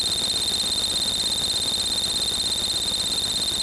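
A steady high-pitched whine that pulses rapidly and evenly, over a low hiss.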